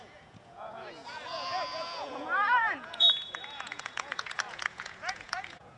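Raised voices of soccer players and sideline spectators shouting during play, loudest about one and a half seconds in. About halfway through comes a single sharp smack, followed by a quick, uneven patter of sharp taps.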